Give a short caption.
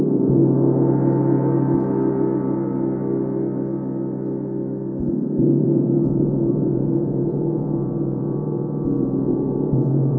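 A 32-inch UFIP brass symphonic tam-tam rings on without a break.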